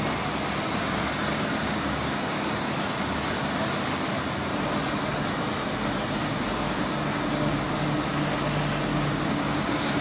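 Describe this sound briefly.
Hydraulic power unit of a 100-ton electro-hydraulic servo CNC press brake running with a steady whirring hum.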